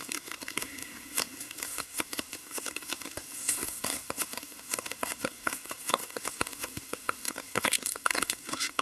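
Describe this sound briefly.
Close-miked ASMR handling of a sponge and water orbs.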